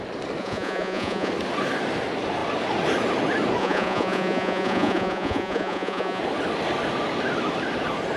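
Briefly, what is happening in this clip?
Surf washing up the beach and wind on the microphone, while a spinning reel is cranked to bring in a hooked shark.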